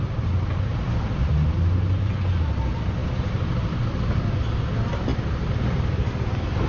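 Motor vehicle engine running amid steady road and traffic noise; the low engine sound swells for a second or so about a second in.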